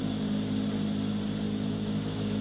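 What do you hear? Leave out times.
Vertical wind tunnel running: the fans drive a loud, steady rush of air with a constant low hum underneath.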